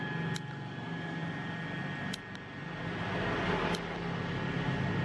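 Electric hair clipper running with a steady buzz, with a few sharp clicks.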